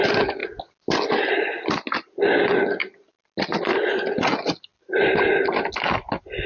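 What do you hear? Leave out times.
Footsteps crunching across a slope of loose talus rock.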